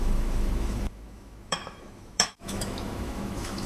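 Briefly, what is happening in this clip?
Wire whisk mixing batter in a glass bowl, with light clicks and scrapes as the wires knock and drag against the glass.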